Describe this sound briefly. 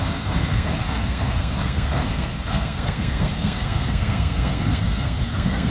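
Ol49 steam locomotive moving a passenger coach.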